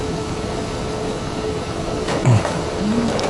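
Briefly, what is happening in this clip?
Pool shot.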